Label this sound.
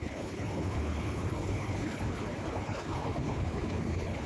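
traffic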